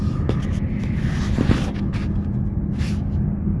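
Rustling and rubbing handling noise from the hand-held camera as it is moved close to the microphone, with a few light clicks, over a steady low electrical hum from the refrigeration equipment.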